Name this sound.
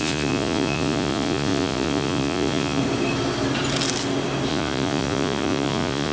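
rice cake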